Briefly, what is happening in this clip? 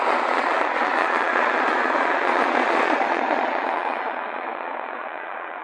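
A Renfe class 253 electric locomotive hauling a rake of LPG tank wagons rushes past at speed.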